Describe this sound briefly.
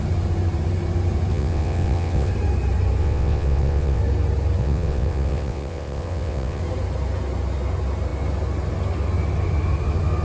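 Volvo B7TL double-decker bus's six-cylinder diesel engine thrashing hard under acceleration, heard from inside the passenger cabin.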